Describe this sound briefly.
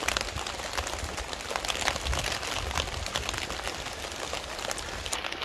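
Steady rain, a dense patter of drops hitting nearby surfaces, with a few low rumbles.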